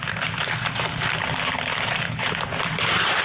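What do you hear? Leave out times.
Gift wrapping paper crinkling and tearing as a present is unwrapped.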